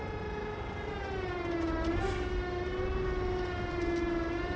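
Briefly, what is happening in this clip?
A 12-volt electric trailer winch motor whining steadily as it pulls the chicken coop up the ramp under load.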